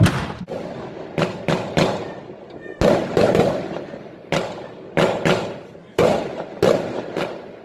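Aerial firework shells bursting in the sky: a string of about fifteen sharp bangs, sometimes two or three close together, each dying away quickly, until the sound cuts off suddenly near the end.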